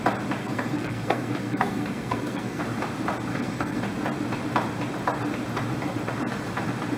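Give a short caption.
Hands tapping on the lower belly.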